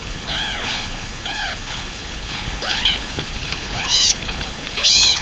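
Very young Bengal kitten mewing: five short, high-pitched mews about a second apart, each rising and falling in pitch, the last two loudest.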